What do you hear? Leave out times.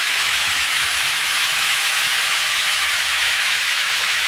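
HO scale model freight train rolling past on sectional track: a steady, hissing rattle of the wheels on the rails.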